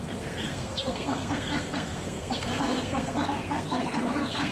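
Domestic fowl clucking in a quick run of short low calls, about four a second, with small birds chirping.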